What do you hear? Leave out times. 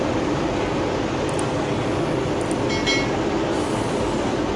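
Samosas deep-frying in a large karahi of hot oil, a loud steady sizzle, mixed with street noise.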